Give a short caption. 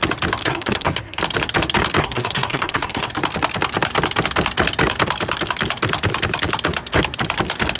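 Handheld Jacquard blade meat tenderizer stamped again and again into a raw, rub-coated beef brisket.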